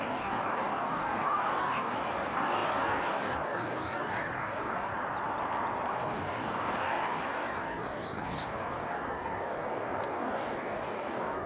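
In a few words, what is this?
jet airliner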